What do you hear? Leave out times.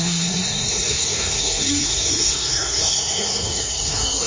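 Škoda 15Tr trolleybus's electric traction drive whining as the trolleybus pulls away and gathers speed, heard from inside the passenger cabin: a dense set of high tones, some slowly rising and others falling in pitch, over a low rumble.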